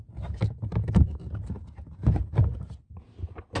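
Irregular rustling, scraping and knocking of hands working a car's cabin air filter out of its plastic housing, with handling noise right at the microphone. Louder knocks come about a second in and again a little past halfway.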